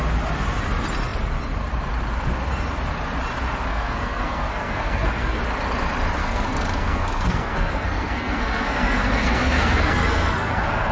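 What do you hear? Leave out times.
Road traffic: a steady rumble of car engines and tyres.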